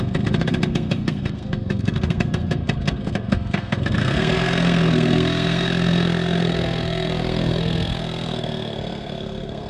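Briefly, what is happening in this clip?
Vintage scooter engine running with a fast, even clatter.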